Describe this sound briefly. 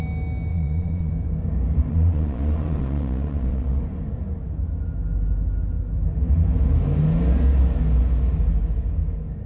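Chevrolet Express 2500 van's V8 engine running just after starting, heard from the driver's seat.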